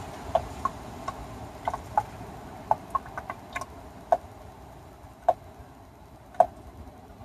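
Engine oil dripping from a Volvo's oil pan into a plastic drain pan: sharp ticks, irregular at first, then about one a second. The drain is slow because the oil filler cap is still on.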